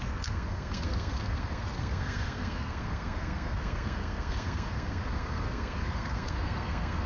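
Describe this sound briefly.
Steady low outdoor rumble.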